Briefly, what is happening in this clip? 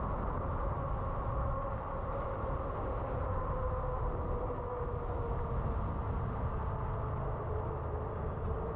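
Ariel Rider X-Class electric bike under way.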